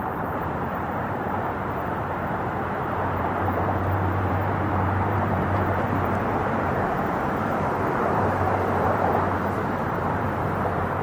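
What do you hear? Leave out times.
Boeing 747-8F freighter's four GEnx-2B turbofans at climb power as the jet passes overhead after takeoff.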